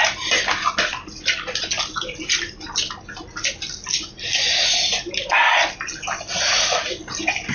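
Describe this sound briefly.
Eating sounds of fish with gravy and rice: many quick, irregular wet smacks and clicks of chewing and mouthing the food.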